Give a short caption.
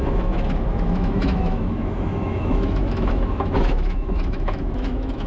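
Excavation machine's engine running under load, with a hydraulic whine that wavers in pitch.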